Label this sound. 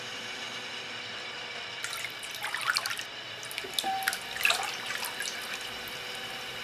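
water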